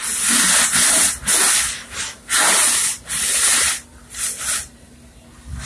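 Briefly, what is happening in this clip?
Fabric and soft restraint straps rustling in short, irregular bursts of hissy noise as the restrained wrists twist and pull.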